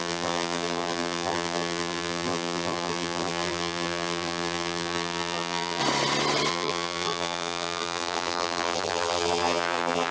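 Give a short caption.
Yamaha R1's inline-four engine running at a steady low speed.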